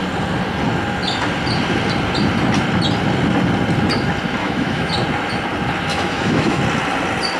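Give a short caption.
Steady, distant machinery noise from a working harbour: a low rumble that swells and fades, a faint steady whine, and scattered short high squeaks.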